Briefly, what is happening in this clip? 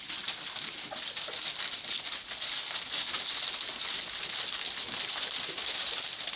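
Young Labrador puppies scrabbling over newspaper: a continuous dense crinkling and rustling of paper under many small paws, with a few faint puppy squeaks.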